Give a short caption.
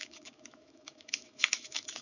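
A plastic pen packet being torn open and crinkled by hand.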